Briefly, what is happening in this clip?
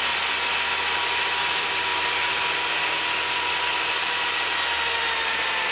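Table saw fitted with a dado blade running steadily as it cuts a groove in wood, its pitch wavering slightly.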